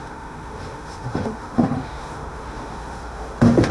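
The front casing of a Vaillant ecoTEC Pro boiler being unclipped and pulled off: a couple of faint knocks, then a loud clatter near the end as the panel comes away.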